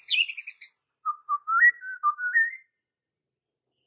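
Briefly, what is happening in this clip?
White-rumped shama (murai batu) singing: long runs of rapid, harsh rattling notes broken by short lower whistled phrases.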